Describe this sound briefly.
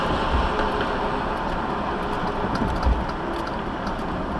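Steady road and engine noise heard from inside a car driving on a busy expressway.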